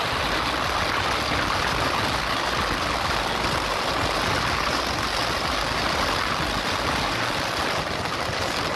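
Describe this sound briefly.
Bajaj Pulsar 220F motorcycle being ridden, its single-cylinder engine running steadily under a constant rush of wind on the microphone.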